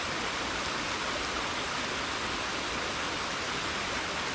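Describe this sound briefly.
Shallow mountain river rushing over rocks.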